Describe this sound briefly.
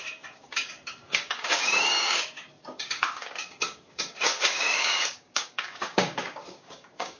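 Cordless power tool spinning out the clutch and flywheel bolts on a Ford 1.0 EcoBoost engine.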